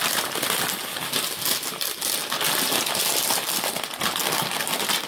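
Packaging crinkling and rustling in continuous crackles as a tightly sealed package is unwrapped by hand.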